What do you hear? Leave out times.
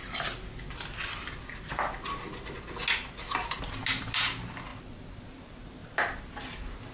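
Irregular small plastic clicks, taps and short scrapes as hands handle and fit parts of a 3D-printed plastic RC car body shell.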